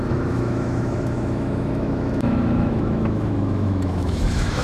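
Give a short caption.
Kubota Z482 two-cylinder diesel of an Aixam microcar, running with its power restriction removed.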